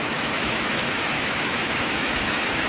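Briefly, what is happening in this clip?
Steady rain falling on grass, trees and open ground: a continuous even hiss.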